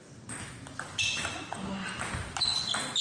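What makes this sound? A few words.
table tennis ball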